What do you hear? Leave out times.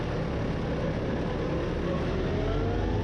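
Claas Arion 530 tractor and its disc mowers running steadily while cutting heavy grass.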